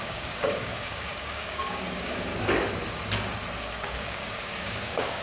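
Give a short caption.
Sliced onions sizzling as they deep-fry in hot oil in a kadai, with a steady hiss. A slotted metal spoon stirs them, knocking and scraping against the pan a few times.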